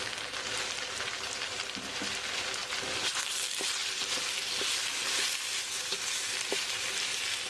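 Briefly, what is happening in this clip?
Napa cabbage and sliced meatballs sizzling steadily in a hot stainless-steel wok, stirred with a wooden spatula that gives scattered light taps and scrapes against the metal.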